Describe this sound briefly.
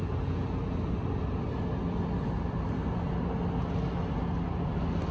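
Steady running rumble inside a moving vehicle at speed.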